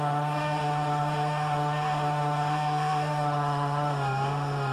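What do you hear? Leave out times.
Procraft GS52T two-stroke petrol chainsaw running at high revs while cutting through a thick log. Its engine note dips and wavers several times as the chain is loaded in the wood.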